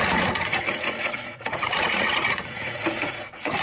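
A 3 hp Briggs & Stratton lawn engine cranked over a few times with its recoil pull starter, the spark plug removed, the rope and engine whirring in repeated pulls. The engine is being turned over to push pond water out of its flooded cylinder.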